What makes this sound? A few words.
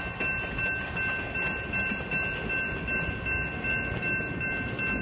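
crossing bell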